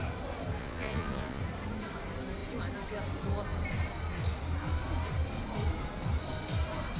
Yuyuan Garden, Shanghai - Yuyuan Garden
walking around the Yuyuan Garden, The famous tourist attractions, Very large number of tourists, Binaural recording, Zoom H6+ Soundman OKM II